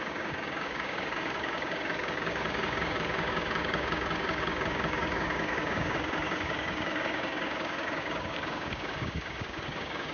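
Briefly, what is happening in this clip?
The 3.0-litre diesel engine of a 2018 Isuzu Forward N55 150 truck idling steadily.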